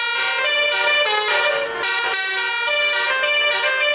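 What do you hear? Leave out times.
Indonesian 'telolet' bus horn: a set of multi-tone air horns on a tour bus playing a rapid tune of stepping notes.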